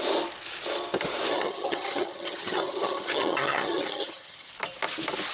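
Shredded cabbage sliding and rustling off a metal tray into a stainless steel mixing bowl, with a few clinks of the tray against the bowl.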